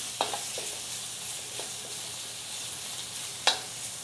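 Pork medallions searing in smoking-hot olive oil in a wok over a high-output open gas burner, sizzling with a steady hiss. A wooden spoon stirring them knocks sharply against the wok a few times, loudest shortly before the end.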